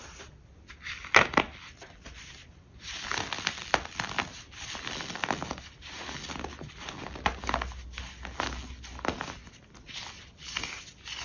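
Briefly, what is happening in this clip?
Crumbly white chalky material being crunched and crumbled: a dense, irregular run of dry crackling crunches.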